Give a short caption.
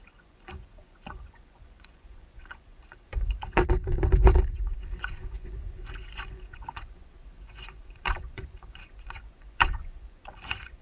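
Canoe under way on choppy water: water splashing and slapping against the hull in irregular knocks and splashes.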